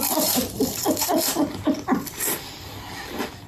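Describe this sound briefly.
A woman laughing.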